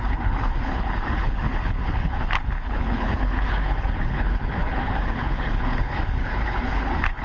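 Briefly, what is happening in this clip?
Steady road noise of riding a bicycle along a snow-covered bike lane beside slow car traffic: a low rumble of wind on the microphone under the hiss of tyres and traffic, with a few sharp clicks.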